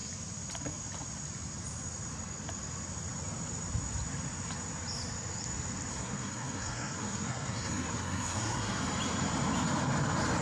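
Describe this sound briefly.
Insects droning with one steady high-pitched note.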